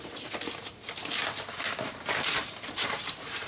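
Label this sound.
packaging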